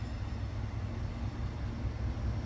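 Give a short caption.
Lead GE diesel locomotives of a freight train approaching and passing close, a low engine rumble growing steadily louder.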